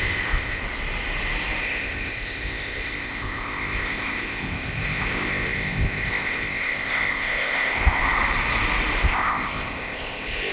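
Electric propellers and motors of an XAircraft X650V X8 eight-motor multirotor humming in a hover, swelling louder for a few seconds past the middle as the throttle is worked up and down. Wind rumbles on the microphone underneath.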